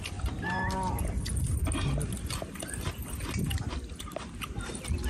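A person eating curry and rice by hand: faint wet chewing and lip-smacking clicks, with one brief pitched call about half a second in.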